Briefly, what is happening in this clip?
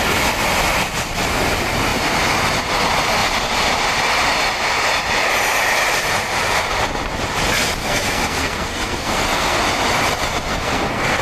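JR Freight EF210 electric locomotive hauling a long container freight train past at steady loudness, the wagons' wheels rumbling and clattering over the rails.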